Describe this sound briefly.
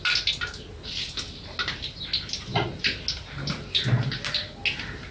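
Kababs frying in hot oil in an iron karahi: the oil sizzles with many short, irregular crackles and pops.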